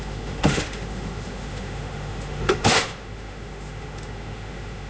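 A motorhome's 6.8L V10 gas engine idling with a steady low hum, heard from inside the coach. Two short knocks stand out, about half a second in and again about two and a half seconds in.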